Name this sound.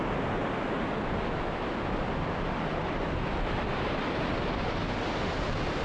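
ocean waves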